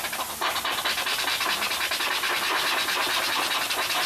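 A thick-tipped pen scratching quietly on paper in quick, repeated back-and-forth strokes as it colours in a solid black patch of a drawing.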